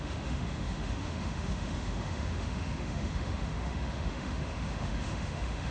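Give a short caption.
Freight train cars rolling past close by: a steady, loud rumble and clatter of steel wheels on the rails as double-stack container cars give way to rock hopper cars.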